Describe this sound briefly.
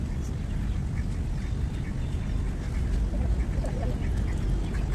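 Birds calling in short scattered notes, over a steady low rumble of wind on the microphone.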